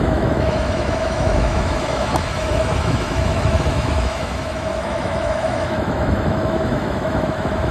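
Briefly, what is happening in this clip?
Steady rushing air and machine noise, typical of air-duct cleaning equipment running, with a steady hum.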